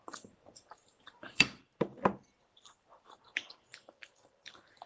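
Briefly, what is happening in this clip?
Close-miked chewing and biting on fried chicken leg pieces: scattered short clicks and smacks of mouth and food.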